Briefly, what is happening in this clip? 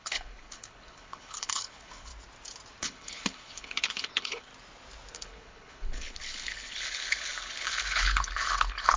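Tabletop handling: a plastic bag rustling and a dry powder poured in two loud hissing spells, with small taps and clicks of containers between.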